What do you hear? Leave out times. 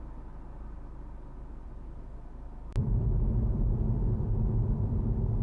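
Low, steady rumble of a car driving, road and engine noise.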